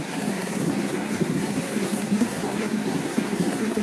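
Steady low rushing background noise, with no distinct events.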